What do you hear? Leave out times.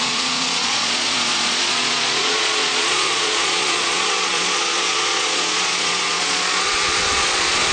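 Supercharged engine of a modified two-wheel-drive pulling truck at full throttle under load of the pulling sled, its revs climbing and wavering up and down.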